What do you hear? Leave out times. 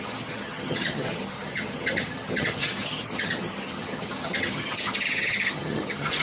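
Hummingbirds giving short, high chip calls in quick clusters.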